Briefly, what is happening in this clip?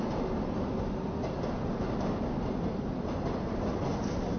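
Korail Class 311000 electric multiple unit running along the adjacent track close by, a steady rumble with regular clickety-clack of wheels over rail joints.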